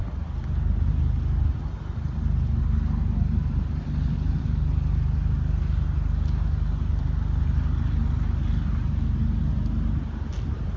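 A steady low engine-like rumble that drops away near the end.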